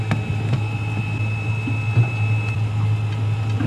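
Steady low hum with a faint high-pitched whine over it, and a few light clicks and taps as parts are handled at the mounted transformer unit.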